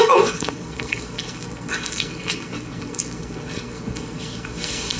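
A person biting into and chewing a slice of pizza, with faint wet mouth clicks. A brief loud sound comes in the first half second.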